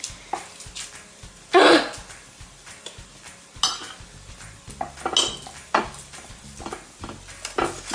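Metal stirrer and spatula knocking and scraping against a glass baking dish and a ceramic bowl while stirring a thick glue-and-instant-snow slime mixture, in scattered light knocks with one louder knock about one and a half seconds in.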